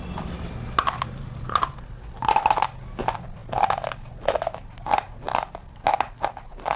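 Close-miked crunching and chewing of hard, chalky grey sticks in the mouth: a run of crisp crunches, about one or two a second.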